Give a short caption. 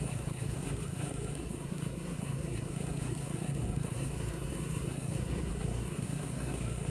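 Engine of a moving road vehicle, heard from on board, running at a steady low drone while cruising.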